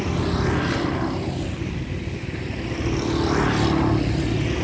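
A steady engine drone, with a hum low down and a hiss higher up that swells and fades.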